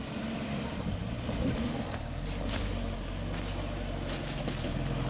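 Mitsubishi Triton 4WD ute's engine labouring under load as it crawls up a steep rutted dirt track, growing louder as it approaches. Scattered cracks and crunches come from sticks and stones under the tyres.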